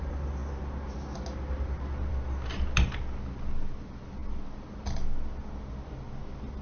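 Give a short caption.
Computer mouse and keyboard clicks.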